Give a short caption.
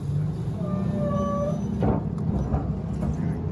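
Rear-loader garbage truck's diesel engine idling, with thuds of trash bags landing in the hopper.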